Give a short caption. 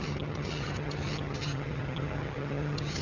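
Stylus scratching on a tablet screen in a series of short strokes while handwriting numbers, over a steady low hum.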